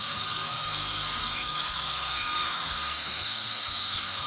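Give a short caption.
5-in-1 hot air styler, a Dyson Airwrap copy, running: a loud, steady rush of blown air with a thin high whine from its motor.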